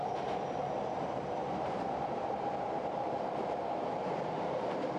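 Hokushin Kyuko subway train running through a tunnel just after leaving the station, heard from inside the rear cab: a loud, steady running noise of wheels and motors with a few faint clicks.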